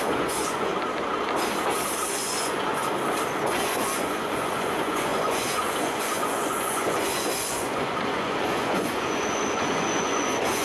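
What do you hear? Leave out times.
KiHa 52 diesel railcar running along the line, heard from inside the car through an open window: engine and wheel noise with light rattling.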